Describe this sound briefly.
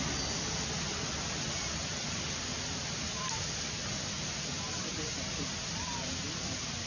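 A steady, even rushing noise.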